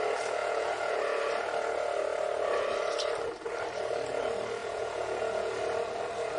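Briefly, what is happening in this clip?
A motor running steadily.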